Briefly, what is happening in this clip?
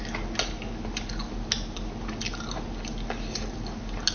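Close-miked sounds of a person eating mutton biryani with rice: chewing with many short wet mouth clicks and smacks, and a few louder clicks here and there. A steady low hum runs underneath.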